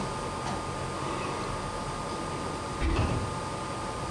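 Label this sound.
room tone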